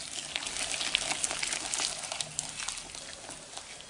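Wire whisk beating thick chocolate madeleine batter in a glass bowl: a fast, continuous run of small wet clicks and scrapes as the wires stir the batter and tap the glass, busiest in the middle and easing off near the end.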